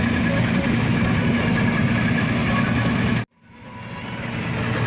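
Self-propelled combine harvester running steadily while cutting wheat: a continuous engine drone under a wide machine noise. About three and a half seconds in the sound cuts out abruptly, then fades back up over the next second.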